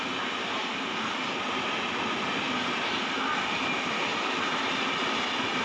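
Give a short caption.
A line of Indian Railways LHB passenger coaches passing at speed.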